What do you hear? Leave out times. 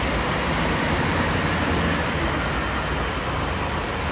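Chiltern Railways class 165 diesel multiple unit running as it draws away over the station pointwork, a steady noise with a few brief low knocks, mixed with wind on the microphone.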